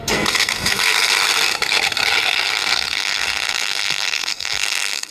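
MIG welder arc crackling steadily as a bead is run on stainless steel. It strikes up about half a second in and breaks off briefly a few times near the end.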